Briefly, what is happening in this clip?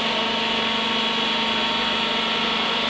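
Stationary rockbreaker boom system's hydraulics running steadily as the boom moves, a constant machine drone with a few steady tones in it. A handful of brief knocks sound over it.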